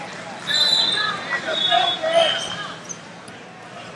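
Voices calling out in a large gym hall around a wrestling mat. Three short, high-pitched squeaks sound in the first two and a half seconds, and it quietens near the end.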